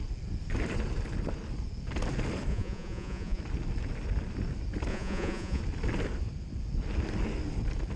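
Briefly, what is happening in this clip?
Mountain bike riding fast down a gravel trail: tyres rumbling over the loose surface and the bike rattling over bumps, under heavy wind buffeting on the camera microphone, with frequent brief surges.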